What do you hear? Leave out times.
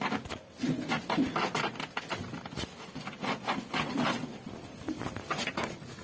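Dry straw bedding rustling and crackling in an irregular run of light, scratchy sounds.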